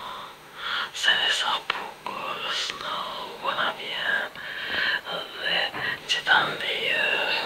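A person whispering softly in short phrases.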